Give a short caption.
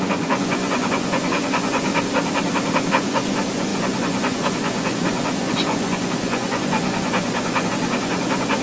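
Pit bull panting quickly and steadily, faint. This is the fear panting of a dog frightened by a thunderstorm.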